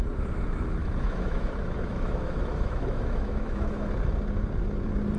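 BMW R1300 GS Adventure's boxer-twin engine running at low speed in second gear, under a dense wash of wind and road noise. A steady engine hum comes through from about halfway.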